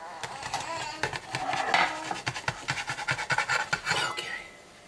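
Metal spatula clinking and scraping against a springform cake pan: a quick run of small taps and clicks, with the loudest knock about two seconds in.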